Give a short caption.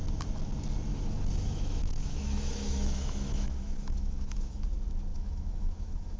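Low, steady road and engine rumble of a moving car heard from inside its cabin, with a few brief rattles.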